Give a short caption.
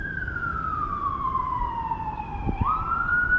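Emergency vehicle siren.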